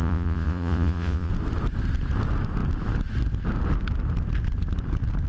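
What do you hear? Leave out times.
Jet ski under way.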